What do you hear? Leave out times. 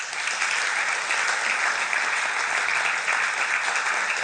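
Audience applauding.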